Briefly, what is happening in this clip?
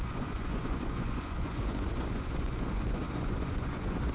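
Loud, steady wind buffeting over the camera microphone on a 2016 Kawasaki KLR650 single-cylinder motorcycle cruising at freeway speed, with the engine running at constant speed underneath.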